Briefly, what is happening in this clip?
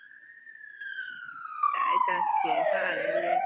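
An emergency-vehicle siren wailing.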